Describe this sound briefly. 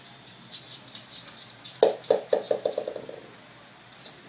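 A chihuahua's claws clicking and scrabbling on a hard floor as it plays with a ball.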